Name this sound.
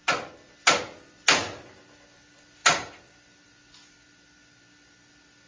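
hammer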